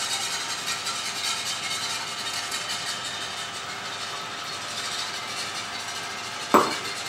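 Wire whisk beating a flour-and-water slurry into broth gravy in a nonstick frying pan: a steady, rapid sloshing and scraping. One sharp knock about six seconds in.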